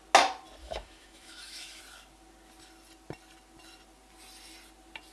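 Stainless steel saucepan being picked up and handled: two sharp clanks at the start and a smaller one about a second in, then soft scraping and rubbing with a couple of light ticks.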